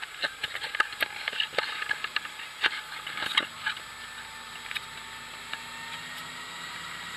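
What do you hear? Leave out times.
Motorboat under way at speed: steady engine and rushing wake noise.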